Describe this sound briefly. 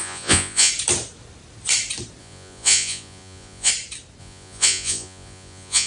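Scissors snipping through clear slime in crisp single cuts.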